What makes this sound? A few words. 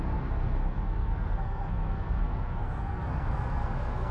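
siren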